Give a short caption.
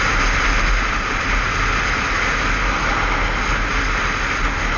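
Motorcycle riding at dual-carriageway speed: steady wind rush on a helmet-mounted camera, with engine and road noise beneath.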